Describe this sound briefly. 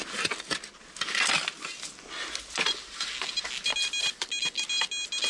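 Shovel cutting and scraping into soil in a series of sharp strikes.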